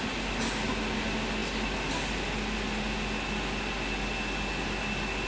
MetroM2 inside from_Riponne_to_CHUV
SCHOEPS MSTC 64 U, Sonosax préamp Edirol R09
by Jean-Philippe Zwahlen